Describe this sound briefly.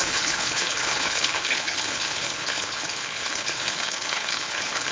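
Battered vegetable tempura, slices of eggplant among them, sizzling steadily as it fries in hot oil in a small pan. The sizzle is a little stronger early and eases slowly, with a few light clicks of chopsticks moving the pieces.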